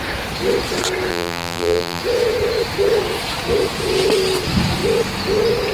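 A pigeon cooing over and over in low, even-pitched phrases, faint in the background. A sharp click comes right at the start, with a couple of faint ticks later.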